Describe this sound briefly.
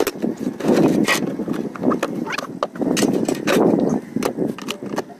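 Beehive boxes and lids being handled: a run of sharp wooden knocks and clicks.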